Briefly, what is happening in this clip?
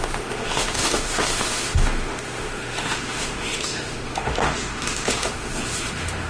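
Hands handling a trading-card box and its plastic wrapping: the wrapper crinkles and tears.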